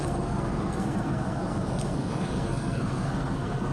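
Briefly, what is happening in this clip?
Steady drone of a law-enforcement helicopter hovering overhead, a constant low hum with noise spread over it.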